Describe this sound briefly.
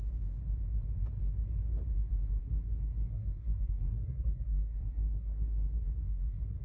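Steady low rumble inside a moving car's cabin on a snow-covered road: tyre, engine and wind noise, with a few faint ticks.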